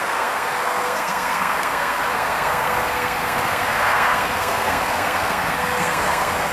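Steady distant rumble of an approaching freight train, with a faint steady tone running through it.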